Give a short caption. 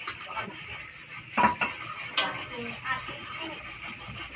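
Clatter of metal pots, basins and utensils being handled.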